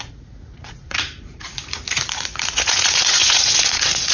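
Foil trading-card pack wrapper crinkling as it is torn open: a few faint clicks at first, then loud, dense crinkling from about halfway in, with a thump near the end.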